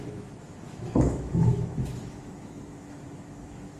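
A man clearing his throat close to a pulpit microphone: two short, loud, low rasps about a second in, over a steady room hum.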